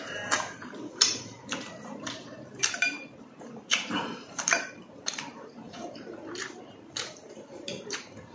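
Close-up eating sounds: wet chewing and lip smacks of a hand-fed mouthful of stewed tuna jaw and rice, with many short mouth clicks at irregular intervals.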